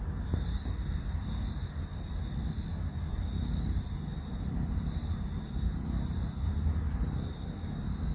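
A cricket trilling steadily at one high pitch, over a steady low rumble.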